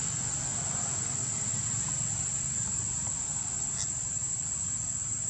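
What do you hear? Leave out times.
Insects droning in a steady high-pitched chorus, with a low rumble underneath.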